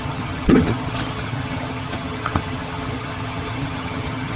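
Handling noise as a small camera and its charging cable are dealt with on a tabletop: one sharp knock just under a second in, followed by a brief low rumble, then a few faint clicks. A steady low electrical hum runs underneath.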